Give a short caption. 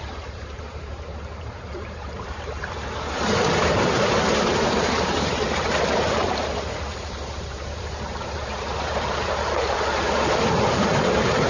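Ocean surf breaking and washing ashore in four swells.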